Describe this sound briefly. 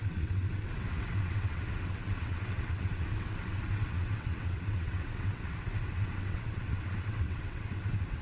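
Kawasaki KLR650's single-cylinder four-stroke engine running steadily at cruising speed, over a steady rush of wind and road noise.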